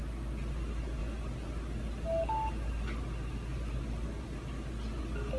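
JS-BASE Bluetooth headphones sounding their prompt tones as the button is held down: a short rising two-note beep about midway, then another lower rising two-note beep near the end, as the headset powers on and goes into pairing mode. A steady low hum runs underneath.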